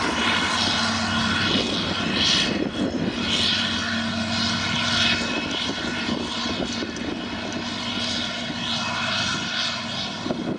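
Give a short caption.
Claas Jaguar forage harvester chopping grass at work.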